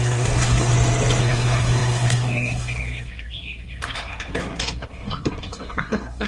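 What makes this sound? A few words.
small motor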